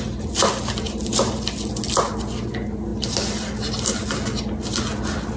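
Kitchen knife chopping fresh spinach leaves on a cutting board: soft, faint taps at an uneven pace, roughly one a second, as the blade meets the board.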